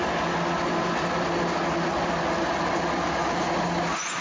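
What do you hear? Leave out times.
Union Pacific freight train passing close by.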